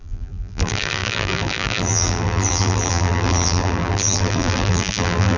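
Outdoor ambience of small birds chirping: a run of short, high, falling chirps repeated every half second or so, over a steady background noise. A cluster of clicks and knocks comes about half a second in, with a few more later.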